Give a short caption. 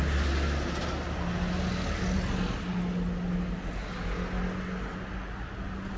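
Road traffic on a city street: a steady low rumble with cars passing close by.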